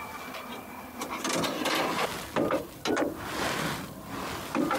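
Sharp clicks and knocks of a green public payphone being handled while a call is placed: handset, coin slot and keypad, a few separate clacks with pauses between, the most marked about two and three seconds in and a pair near the end. A faint high steady tone fades out in the first second.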